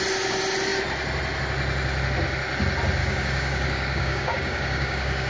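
Excavator engine idling steadily, a low even hum. A faint higher whine stops about half a second in.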